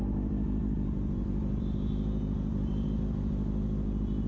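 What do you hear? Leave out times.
Motorcycle engine running at low speed in crawling traffic. It is steady most of the time.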